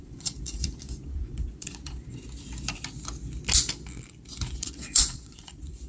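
Hard plastic parts of a Takara Tomy Job Braver transforming toy being handled and pegged together: faint small rattles and ticks, then three sharp clicks in the second half as pieces are pressed into place.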